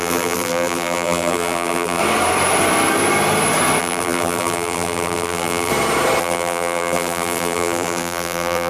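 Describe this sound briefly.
Interior sound of an Alexander Dennis Enviro400 double-decker bus on the move: a steady engine and drivetrain drone with a high whine that falls away as the bus slows.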